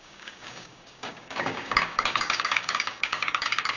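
A spoon beating egg white and cornflour in a china teacup, clinking rapidly against the cup from about a second in.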